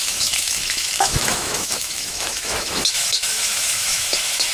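Vegetables frying in oil in a steel kadhai, a steady sizzle, with a steel ladle stirring and clinking against the pan a few times.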